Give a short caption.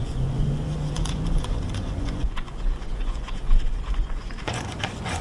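Handling knocks and scraping as an electric pool pump motor is pushed onto the pump's plastic housing.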